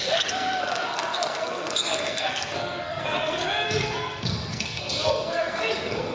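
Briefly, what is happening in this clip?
Live basketball game sound in a gym: sneakers squeaking repeatedly on the hardwood court and a basketball bouncing as it is dribbled, over the hall's reverberant background.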